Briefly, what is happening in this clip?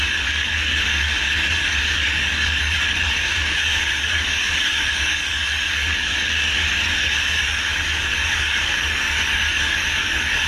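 Motorcycle cruising at highway speed: steady wind rush with low buffeting on the microphone over the running engine and road noise.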